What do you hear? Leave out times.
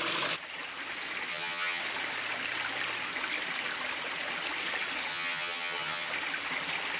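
Small stream running and splashing over low rock ledges: an even rush of water with no other sound.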